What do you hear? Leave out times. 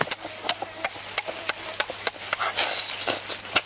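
Close-up eating sounds of a boy chewing food with his mouth open: many wet smacks and lip clicks.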